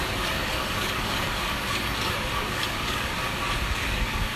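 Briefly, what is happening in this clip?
Vina Roaster drum coffee roaster running steadily, its drum turning and blower running, with the beans tumbling inside giving a light, irregular clicking.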